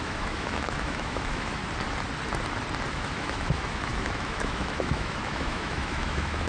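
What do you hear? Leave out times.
Steady rain falling on paths and foliage, with individual drops landing close by as sharp taps at irregular intervals.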